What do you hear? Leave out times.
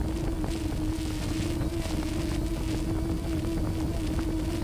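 Small aircraft's motors and propellers in flight: a steady pitched hum that holds one pitch, with wind rushing over the microphone.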